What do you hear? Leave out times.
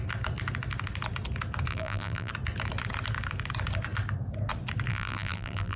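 Continuous fast typing on a Pegasus Alice-layout mechanical keyboard built with Gateron Limbo tactile switches, an FR4 plate and KAT Alpha keycaps: a dense run of key clicks.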